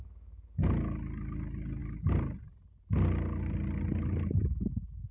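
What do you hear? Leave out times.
Sundown Audio LCS car-audio subwoofer playing loud deep bass, its cone moving hard.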